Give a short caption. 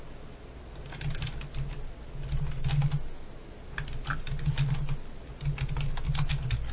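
Typing on a computer keyboard, in several short runs of keystrokes with pauses between them, as an email address is entered.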